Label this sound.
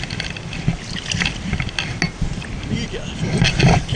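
rustling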